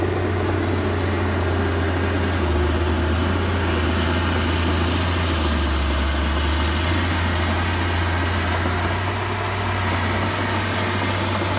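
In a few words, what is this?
diesel engine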